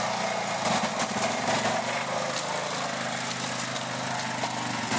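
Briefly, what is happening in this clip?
Quad bike (ATV) engines running and revving off-road through brush.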